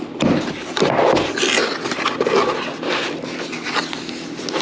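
Hands handling packaging and parts during an unboxing: a few sharp taps and clicks in the first second and a half, then soft rustling and small ticks.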